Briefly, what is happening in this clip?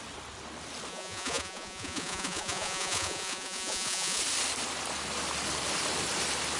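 Sea water rushing and splashing past a moving boat, with wind buffeting the microphone, over a steady low engine drone.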